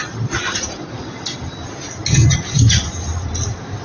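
Tailor's scissors snipping through cloth: a string of short, crisp cuts, with two duller knocks a little past the middle.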